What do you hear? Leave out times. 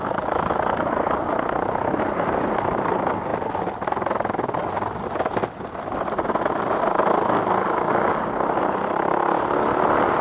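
Longboard wheels rolling over brick paving.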